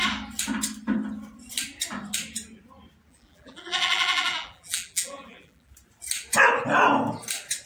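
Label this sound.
goat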